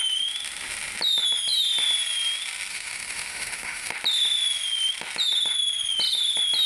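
A multi-shot firework cake fires shot after shot with whistling tails. About seven high whistles each slide down in pitch over roughly a second, among sharp pops and cracks from the launches and bursts.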